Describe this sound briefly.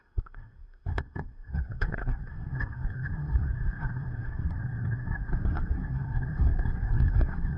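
Steady rush of wind and tyre noise on the microphone of a camera mounted on a moving bicycle riding on wet pavement.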